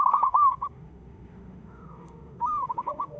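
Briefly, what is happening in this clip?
Zebra dove (perkutut) cooing over and over.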